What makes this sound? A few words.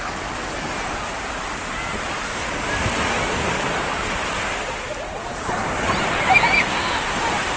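sea waves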